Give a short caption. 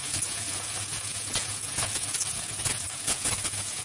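Sliced onions and mustard seeds sizzling in oil in a steel kadhai, with a steel spoon scraping and clinking against the pan as they are stirred. The hiss is steady, broken by frequent sharp clicks.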